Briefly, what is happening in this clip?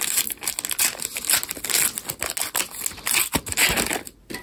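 A Match Attax Extra trading-card pack being torn open by hand.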